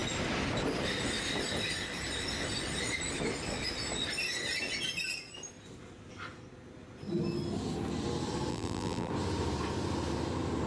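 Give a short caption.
Kobe Electric Railway 5000 series electric train rolling slowly through the depot. Its wheels squeal on the curves and click over rail joints and points.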